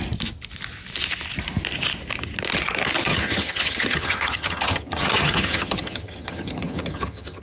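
Packaging crinkling and rustling as it is handled, in a run of irregular crackles.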